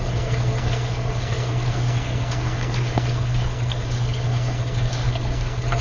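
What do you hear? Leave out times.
A small motor running steadily with a low, even hum, with scattered light clicks over it.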